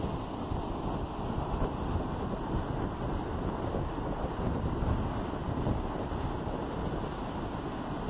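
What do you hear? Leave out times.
Ocean surf breaking and washing up the beach, a steady loud rush without pause, with wind rumbling on the microphone.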